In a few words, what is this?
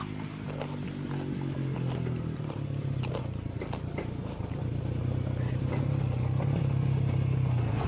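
eating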